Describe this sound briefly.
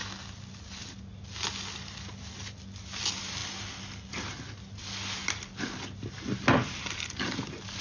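Fingers pressing and tearing metallic foil wrapped over a slime dome.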